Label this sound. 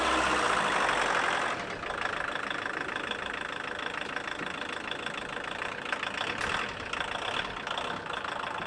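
diesel engine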